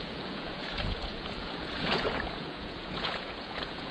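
Steady wash of sea water along a rocky shore, with a few faint knocks.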